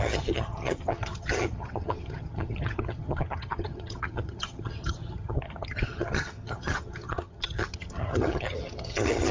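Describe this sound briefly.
Close-miked eating sounds: biting and chewing a skin-on piece of meat, with dense wet smacking and crunchy clicks and no pause. A steady low hum runs underneath.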